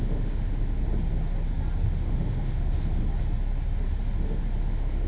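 Bus heard from inside while driving: a steady low engine drone mixed with road and tyre noise.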